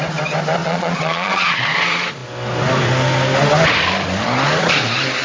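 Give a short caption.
Turbo-diesel Toyota HiLux drag truck doing a burnout to warm its rear tyres.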